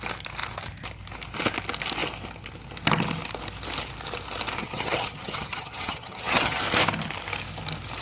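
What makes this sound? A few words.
plastic bag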